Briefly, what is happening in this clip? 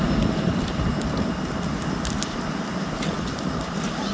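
Small wood fire burning in a portable fire stand, with a few faint crackles over a steady low rumble.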